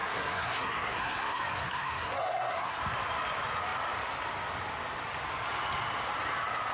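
Busy volleyball tournament hall: a steady din of many players' and spectators' voices, with volleyballs being hit and bouncing on the courts, echoing in a large hall.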